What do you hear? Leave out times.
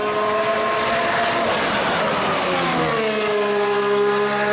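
Formula One car accelerating on a wet track.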